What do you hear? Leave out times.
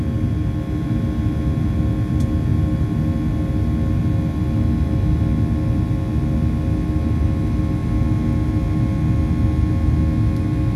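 Boeing 737-800's CFM56 jet engines running.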